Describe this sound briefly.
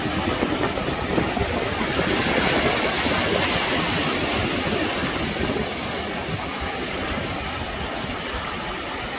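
Wind buffeting the microphone over small waves breaking and washing on a beach.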